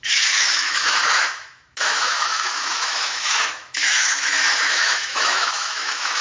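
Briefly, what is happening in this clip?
A hand float scraping across a fresh skim coat of thinset mortar on a concrete floor.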